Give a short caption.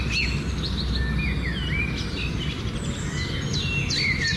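Small songbirds chirping and twittering, several calling over one another in quick trills, over a low steady hum.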